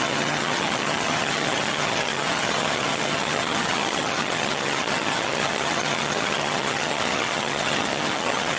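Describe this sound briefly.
Steady rushing of a muddy river in flood and the waterfalls pouring into it, an even noise with no change.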